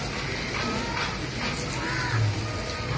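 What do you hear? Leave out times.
Urad dal vadas deep-frying in hot oil, a steady sizzle, with three sharp clicks of a wire skimmer against the pan. Birds call repeatedly in the background.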